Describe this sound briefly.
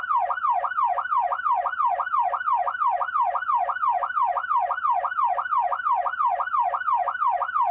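Police siren in yelp mode.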